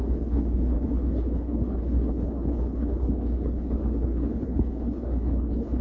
Soundscapes > Indoors
BIRDSong-Samsung Galaxy Smartphone, Distant Northern Mockingbird, Florida Nicholas Judy TDC
A northern mockingbird in the distance. Recorded in Orlando, Florida.
distant, arkansas, northern-mockingbird, tennessee, distance, florida, mississippi, orlando, texas, Phone-recording